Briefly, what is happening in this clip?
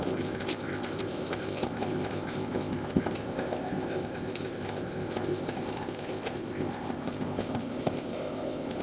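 Steady rumble and rattle of a model railway goods train running along the track, heard up close from one of its own wagons, with a few faint clicks.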